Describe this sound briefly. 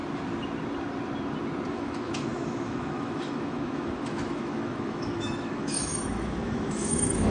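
Hankai Tramway car 351's nose-suspended traction motors under resistance control, pulling away from a stop. After a steady hum while standing.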